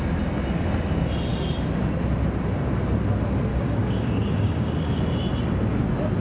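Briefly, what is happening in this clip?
Busy street noise: steady traffic rumble with indistinct voices.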